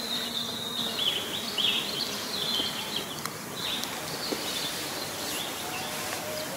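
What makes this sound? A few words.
bird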